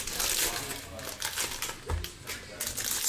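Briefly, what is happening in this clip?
Foil wrappers of Bowman baseball card packs crinkling and tearing as packs are ripped open and handled.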